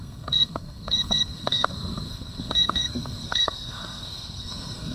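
A toy quadcopter's radio transmitter beeps about eight times in the first four seconds, in short high single and double beeps, as its stick is pressed to toggle modes. On this transmitter two beeps signal headless mode and one beep signals one-key return. A faint steady high whine runs underneath.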